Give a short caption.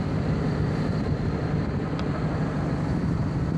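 Wind buffeting the microphone: a steady, loud rumble with no clear breaks.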